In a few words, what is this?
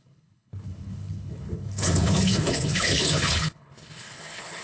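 water tap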